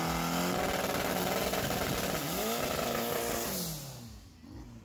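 Drag-racing VW Gol's engine revving hard during a burnout, over a loud hiss of spinning, smoking tyres. The revs hold high, dip and climb again, then fall away near the end.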